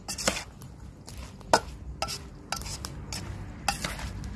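Metal spoon stirring small whole fish through a wet herb and chilli paste in a stainless steel bowl: soft scraping with several sharp clinks of spoon on bowl, the loudest a little under two seconds in.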